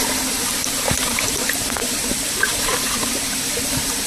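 Light splashing and dripping of water in a small plastic bucket as a hand reaches in to grab a snakehead fish, with scattered small taps and clicks.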